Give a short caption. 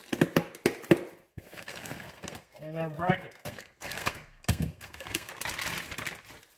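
Plastic bubble wrap being handled and pulled off parts: irregular crinkling and rustling that comes and goes, with a few sharp clicks and knocks in between.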